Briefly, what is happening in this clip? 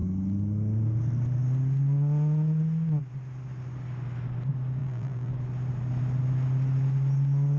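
Yamaha R1 sportbike's inline-four engine at high revs, heard from onboard with heavy wind rush on the microphone.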